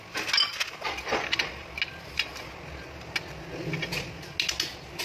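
Clicks and knocks of a Suzuki Celerio alternator's metal housing and small parts being handled and turned over, ending with a quick run of three sharp clicks.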